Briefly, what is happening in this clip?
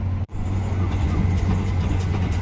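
Diesel engine of a loaded Mitsubishi Canter dump truck running steadily in a river crossing, heard at a distance as a low hum.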